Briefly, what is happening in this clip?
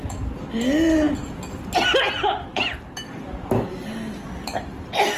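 Coughing mixed with short groans and gasps from people whose mouths are burning from very spicy noodles, in about seven short outbursts.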